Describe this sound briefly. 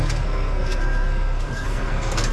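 Valtra N91 tractor's diesel engine running steadily under load while pulling a plough, heard from inside the cab.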